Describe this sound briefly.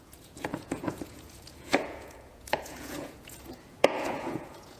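Butchering knife cutting meat off a deer's ribs on a plastic cutting board: irregular sharp clicks and knocks of the blade, with the rustle of meat being pulled and handled between them.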